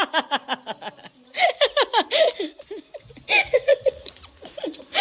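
High-pitched laughing in several bursts of quick, falling peals, the reaction to a playful scare.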